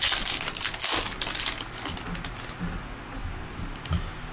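Foil wrapper of a 2022 Panini Select Baseball card pack being torn open and crinkled, loudest about half a second in. It is followed by faint ticks as the cards are handled.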